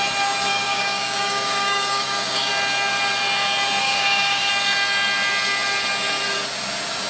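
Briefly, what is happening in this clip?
Chencan 3023 CNC machining centre's router spindle cutting outlines into a white sheet: a steady high machine whine over cutting noise that swells and eases as the bit moves.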